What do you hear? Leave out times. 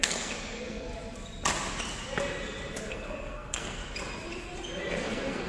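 Badminton rackets striking a shuttlecock during doubles rallies: sharp cracks at irregular intervals, echoing in a sports hall, with voices of players and onlookers talking throughout.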